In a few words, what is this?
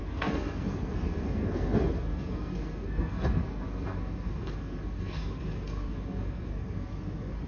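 metro train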